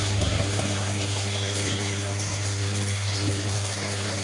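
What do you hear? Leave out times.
Samsung top-loading washing machine on a test run with a replacement control module: water running into the tub, over a steady low hum.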